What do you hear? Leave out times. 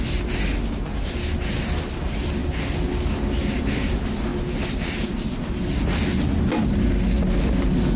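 Steady low rumble and hum inside a JR 101 series electric train car.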